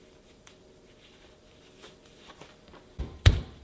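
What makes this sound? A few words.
pounding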